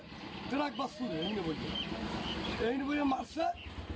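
A man's voice in short broken phrases over street traffic noise, with a motor vehicle passing in the middle and a few short high tones about half a second apart.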